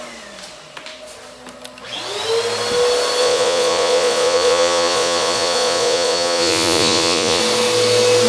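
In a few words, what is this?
vacuum cleaner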